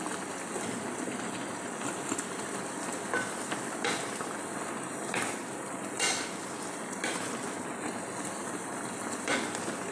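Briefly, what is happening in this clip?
Stir-fry vegetables sizzling steadily in sauce in a pan.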